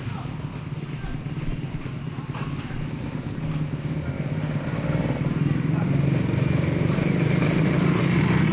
Bunyi no.5 motor lewat
motorcycle, motor, motorbike, engine